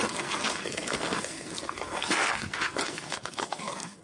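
Dry carp bait being handled: pellets and particles rattle and clatter in plastic buckets and a scoop, with plastic bags rustling. It is a run of quick clicks, with a louder pour about two and a half seconds in.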